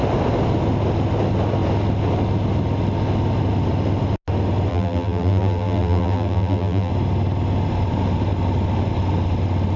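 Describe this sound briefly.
Car driving along a snow-covered road.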